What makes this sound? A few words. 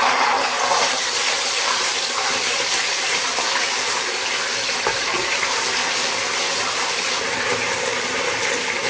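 frying food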